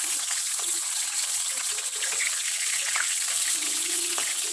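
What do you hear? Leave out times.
Soya chaap sticks deep-frying in hot oil in a kadhai: a steady sizzle with fine crackling that grows louder as more pieces go into the oil.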